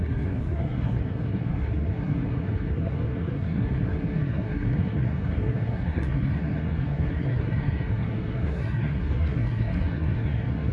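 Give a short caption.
Airliner on approach, heard inside the cabin: a steady rumble of engine and air noise, with faint whining tones that drift slowly in pitch.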